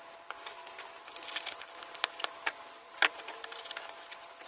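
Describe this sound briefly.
X-Acto craft knife cutting through stretched canvas: faint, irregular scratching and clicking strokes as the blade drags and snaps through the fabric. A faint steady hum sits underneath.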